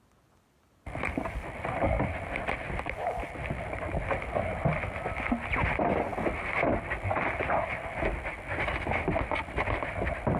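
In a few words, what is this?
footsteps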